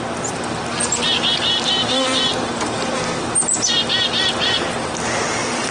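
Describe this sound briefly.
Honeybees buzzing steadily around an open top-bar hive.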